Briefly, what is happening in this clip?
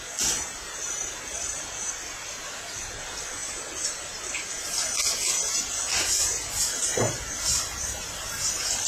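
Sleeved trading cards being handled, shuffled and set down on playmats.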